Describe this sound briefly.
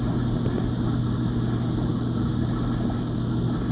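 Steady low electric hum of a reef aquarium's water pump running, with a few faint ticks.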